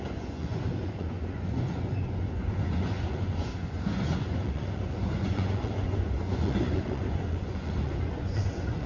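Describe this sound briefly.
Double-stack intermodal freight cars rolling past at close range: a steady, loud rumble with the wheels clacking over the rails.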